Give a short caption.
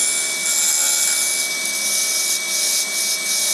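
Wood lathe running with a steady high motor whine while a gouge cuts wet cypress, giving a continuous scraping hiss.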